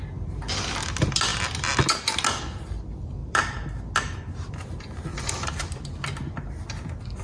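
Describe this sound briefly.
Socket ratchet clicking in short runs as engine-guard bolts are tightened with a 12 mm socket, with scattered clicks and knocks of the tool on metal and one sharp, loudest knock late on.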